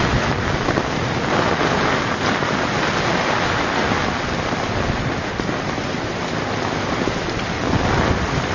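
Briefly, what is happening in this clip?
Heavy rain pelting a paved street: a dense, steady, loud hiss.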